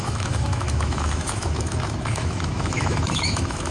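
A crowd of rabbits moving about on a concrete floor: a patter of small, irregular clicks and taps, with one sharper click about three seconds in, over a low steady rumble.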